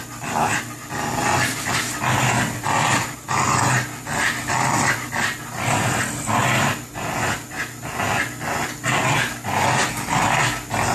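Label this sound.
dog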